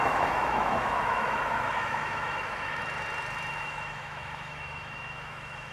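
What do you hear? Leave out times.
Spider ILD02 remote-controlled mower's Kawasaki FS691 gasoline engine running steadily under cutting load, with a low hum and a thin high whine.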